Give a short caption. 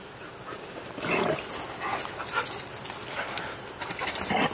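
Two dogs playing.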